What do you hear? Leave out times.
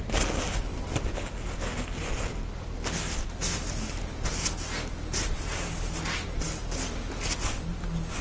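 Short, irregular scraping strokes of a barber's straight razor shaving a man's beard stubble, with light rustling.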